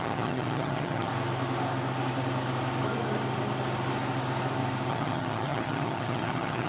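Van de Graaff generator running: a steady, unchanging motor hum.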